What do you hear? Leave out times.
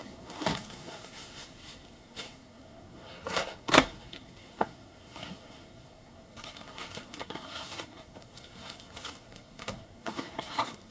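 Trading-card packs being torn open by hand, their wrappers crinkling in irregular bursts, with small clicks and taps from handling the cards.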